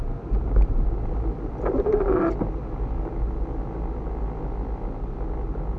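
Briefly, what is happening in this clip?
Car cabin on a rainy drive: steady engine and tyre rumble.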